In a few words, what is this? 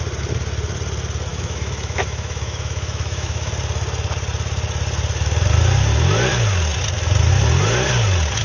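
motorcycle engine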